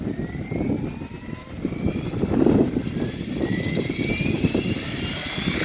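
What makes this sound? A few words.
RC helicopter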